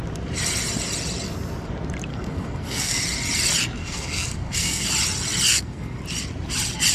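Ryobi Ultrapower 1000 spinning reel being cranked in spells of about a second with short pauses between, a whirring of its gears as the lure is retrieved. Under it runs a steady low rumble.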